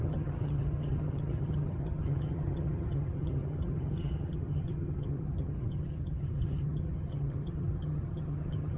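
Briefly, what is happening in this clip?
Suzuki EECO with its 1.2-litre petrol engine being driven along at a steady pace: a continuous low engine and road rumble with no marked revving or gear changes.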